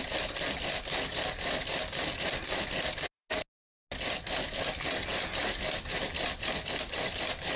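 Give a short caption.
A person breathing hard and fast into hands held over the nose and mouth, an even rasping rhythm that runs on without pause.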